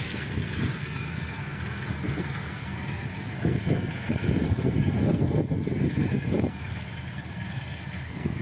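Farm tractor engine running, heard from on board as a steady rough rumble, with wind buffeting the microphone.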